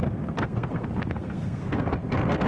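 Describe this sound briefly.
Heavy wind buffeting the microphone of a moving motorcycle at road speed, a loud rushing noise that surges and drops in gusts.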